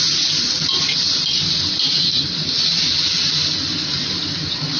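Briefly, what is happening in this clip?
A frog-meat and chive stir-fry sizzling steadily in a pan.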